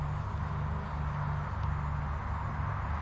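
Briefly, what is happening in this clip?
Steady outdoor background noise, a low rumble under an even hiss, with no distinct events.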